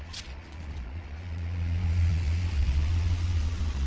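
A low rumble that swells from about a second in to its loudest near the end, with a hiss rising along with it, and a single sharp click just before half a second in.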